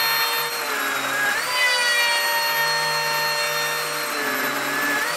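Lamello Zeta P2 slot-cutting machine running with a faint, steady whine. Its pitch sags and recovers twice, about a second in and again near the end, as the cutter is plunged into the panels to cut P-System connector slots.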